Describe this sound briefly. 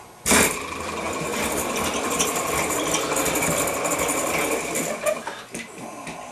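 Small hot-air Stirling engine toy car running along a countertop, its engine driving the wheels through a band: a fast, steady mechanical clatter. The clatter breaks off briefly a couple of times, and there are a few sharp knocks.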